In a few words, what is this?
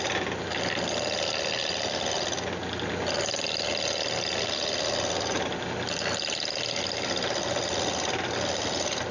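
wood lathe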